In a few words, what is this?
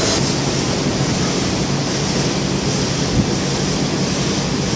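subway train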